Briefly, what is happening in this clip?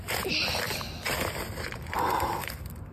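Footsteps crunching on snow, with scattered sharp clicks and crackles.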